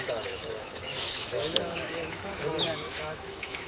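Insects chirping in repeated high-pitched trills, each lasting about half a second to a second, with faint distant voices underneath.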